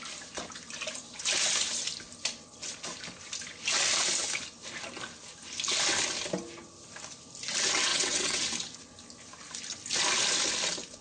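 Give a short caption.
Kitchen sponges squeezed and pressed in soapy water in a stainless steel sink.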